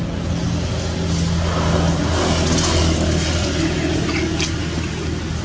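Low hum of a vehicle engine, swelling about halfway through and easing off again.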